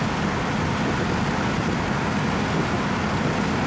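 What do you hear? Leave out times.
Car driving at highway speed, heard from inside the cabin: steady tyre-on-road rumble and engine drone.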